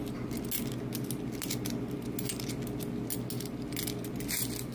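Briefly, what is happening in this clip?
Silver dimes being handled.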